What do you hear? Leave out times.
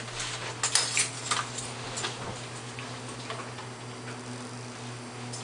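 Kitchen handling clatter: scattered knocks and clunks as a plastic gallon milk jug is taken from the refrigerator and handled beside a stand mixer.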